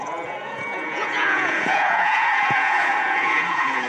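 A voice making a long, drawn-out vehicle sound for a toy truck, swelling louder about a second in and cutting off at the end.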